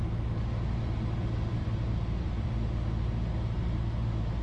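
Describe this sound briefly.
Cessna 172's four-cylinder piston engine and propeller droning steadily in flight, heard inside the cabin.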